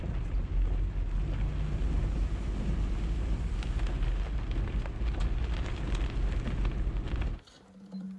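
Four-wheel drive fording a flooded creek crossing and climbing a wet dirt track, heard through a camera mounted outside the vehicle: a loud, steady rumble of engine, water and wind buffeting the microphone. It cuts off suddenly near the end.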